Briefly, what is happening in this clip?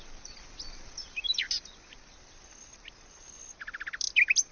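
Birds chirping and calling: many short, high chirps and quick trills in clusters, over a faint steady background hiss.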